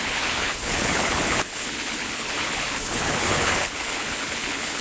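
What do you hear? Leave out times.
Compressed-air glaze spray gun on a glazing robot, spraying ceramic glaze onto a toilet: a steady loud hiss that dips and surges briefly many times.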